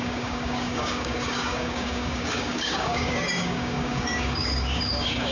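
Steady low rumble of background noise with a constant hum, and a few sharp clicks of metal spoons against porcelain soup bowls while eating.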